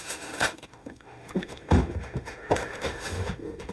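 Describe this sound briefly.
A model car's box and packaging being handled and opened.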